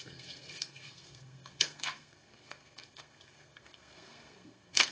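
Handling noise at a workbench: a few sharp clicks and taps, a close pair about two seconds in and the loudest near the five-second mark.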